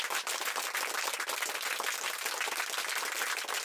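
Applause: many hands clapping quickly and steadily.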